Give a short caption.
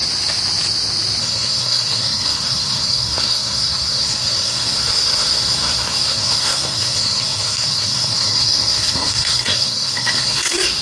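Gas canister stove lit under a kettle.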